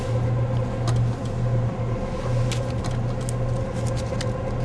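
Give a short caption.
Supermarket checkout conveyor belt running with a steady motor hum, with a few light clicks and knocks scattered through.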